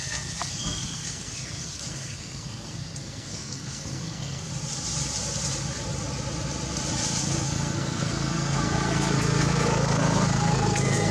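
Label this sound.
vehicle engine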